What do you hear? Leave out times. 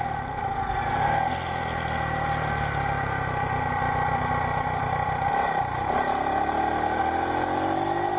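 Honda SL90's small single-cylinder four-stroke engine running under way, steady for most of the stretch.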